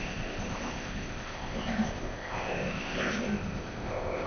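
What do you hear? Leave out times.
Homebrew wooden-frame quadcopter's electric motors and propellers humming as it hovers low.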